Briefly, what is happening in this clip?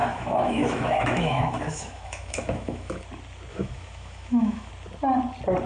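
Small hard objects being handled.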